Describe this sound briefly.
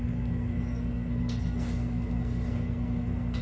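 Electric pet water fountain running: a steady pump hum with water trickling from its flower-shaped spout, and a few soft clicks of cats lapping the water.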